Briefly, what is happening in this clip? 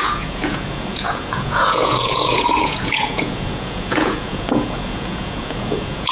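Hard ice being bitten off a red frozen block and crunched between the teeth: a dense, irregular run of sharp cracks and crunches.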